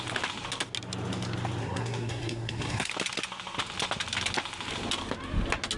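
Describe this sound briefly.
Airsoft BBs striking a wooden pallet wall.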